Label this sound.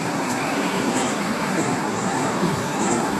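outdoor ambience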